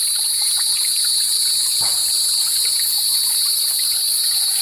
種瓜坑溪, 成功里 Puli Township - early morning
Insects sounds, Cicadas cry, Sound of water, Chicken sounds
Zoom H2n Spatial audio